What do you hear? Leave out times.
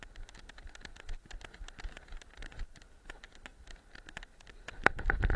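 Wind rumbling on the microphone of a camera worn by a weimaraner, with a constant stream of scratches and clicks as the dog rolls and walks on sand and shingle.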